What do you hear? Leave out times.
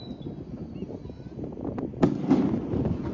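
Fireworks display.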